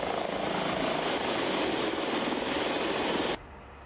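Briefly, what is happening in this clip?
Eurocopter H135 (EC135) twin-turbine helicopter running at close range.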